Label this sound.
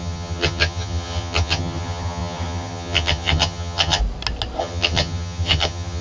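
footsteps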